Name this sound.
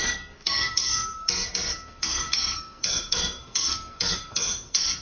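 hammer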